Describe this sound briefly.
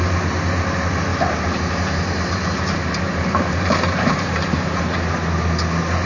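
Diesel engine of a Komatsu PC200 hydraulic excavator running steadily while it digs and loads dirt.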